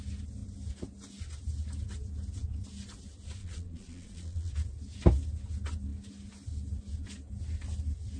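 Crumbly semolina-and-flour dough being rubbed and squeezed by gloved hands in a glass bowl: soft, scratchy rustling over a steady low hum, with one sharp knock about halfway through.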